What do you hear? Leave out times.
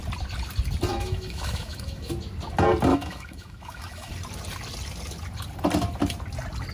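Water splashing and trickling as whole plucked chickens and shredded bamboo shoots are washed by hand in basins of water, with small knocks and clicks throughout.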